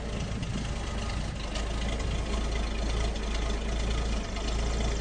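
A 1965 Rambler Marlin's factory 232 cubic-inch straight-six idling steadily, heard at the tailpipe. The exhaust note is quiet.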